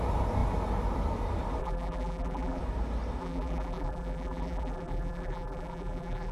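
Low rumble of a passing train heading away down the line, slowly fading.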